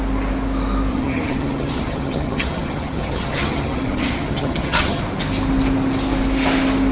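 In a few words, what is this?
footsteps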